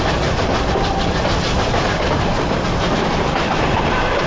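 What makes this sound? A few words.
steam whistle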